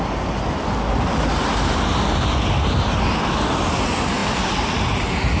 Sound effects > Vehicles
Car passing 12
drive, car, road, hervanta, tampere, outdoor, engine